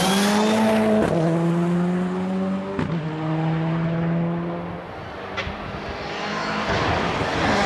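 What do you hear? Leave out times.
Škoda Fabia rally car's engine driven hard, its note climbing and dropping back again and again as it accelerates and slows through the stage.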